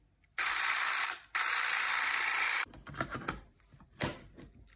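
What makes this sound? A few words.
film camera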